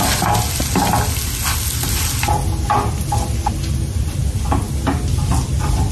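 Chicken and sliced onions sizzling in a nonstick frying pan while being stirred and turned with tongs, with repeated scrapes and taps of the tongs against the pan.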